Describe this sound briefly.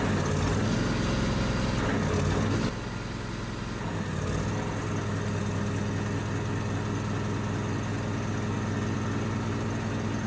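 An engine running steadily at idle, a low even drone.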